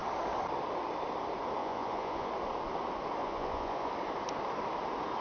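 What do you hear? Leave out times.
Steady rush of a shallow stream running over stones.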